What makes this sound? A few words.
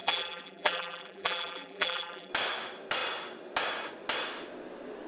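sledgehammer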